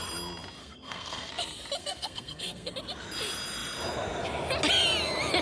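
An old-style desk telephone bell ringing in short bursts, then blizzard wind rising and whistling near the end.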